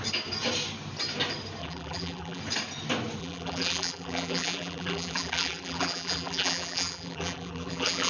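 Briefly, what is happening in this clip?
Hitachi ZX210 hydraulic excavator's diesel engine running steadily under work, with frequent metallic clanks and rattles from its steel tracks and arm linkage.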